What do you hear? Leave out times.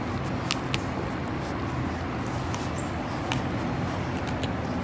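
Boston Terrier chewing lotus flower petals and stem.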